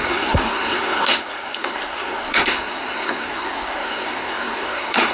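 Metal ladle knocking against a stainless-steel pot while thick curry is stirred: a handful of short, sharp clinks a second or more apart, over a faint steady hiss.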